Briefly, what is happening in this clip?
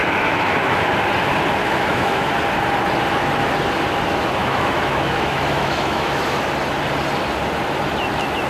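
Boeing 737-800's CFM56-7B turbofan engines running at taxi idle as the airliner taxis after landing: a steady rushing hum.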